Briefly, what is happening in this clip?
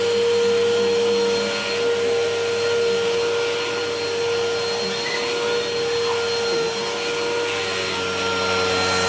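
Bissell Helix upright vacuum cleaner running on carpet with a steady motor hum and whine. Its loudness swells and eases as it is pushed back and forth.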